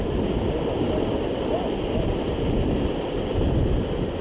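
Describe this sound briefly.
Wind buffeting the microphone: a steady low rumbling rush, with the sound of churning harbour water mixed in.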